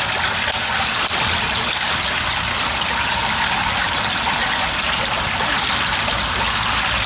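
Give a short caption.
Water rushing and trickling into a partly unclogged culvert inlet as debris is pulled out of the opening by hand.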